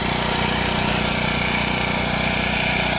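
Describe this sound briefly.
Engine of a 9 HP agri cart power weeder running at a steady speed, a loud, even mechanical drone.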